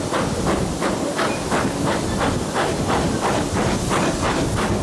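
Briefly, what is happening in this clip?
Steam locomotive working.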